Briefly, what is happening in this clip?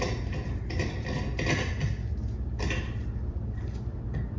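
Small metal parts clinking and scraping in irregular clicks as a chandelier's screw collar loop is threaded by hand onto the ceiling crossbar's nipple.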